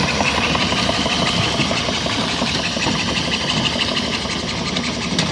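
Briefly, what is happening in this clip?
Miniature live-steam traction engine chuffing as it drives off, a fast run of short exhaust beats that fades steadily as it moves away.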